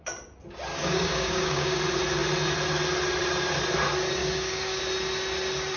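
Bosch cordless drill, mounted in a drill press stand, drilling down into a wooden workbench to make a hole for a mounting bolt. The motor spins up about a second in, runs at a steady speed for about five seconds, and stops abruptly near the end.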